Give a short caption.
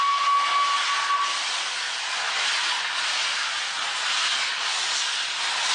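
Steam locomotive 60103 Flying Scotsman hissing loudly with steam from its open cylinder drain cocks as it gets under way.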